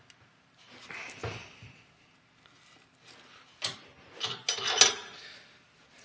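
Metal parts and tools being handled on a steel workbench: a rustle with a dull knock early, then several sharp metallic clanks about three and a half to five seconds in, the loudest one ringing briefly.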